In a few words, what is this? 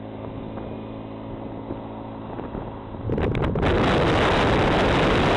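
engine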